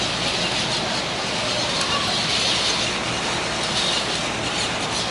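Rain falling steadily, an even hiss with no break.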